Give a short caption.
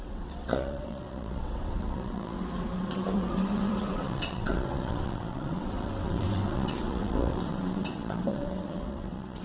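Knife cutting okra on a cutting board in irregular taps, with cut pieces dropped into a steel bowl that rings briefly a few times.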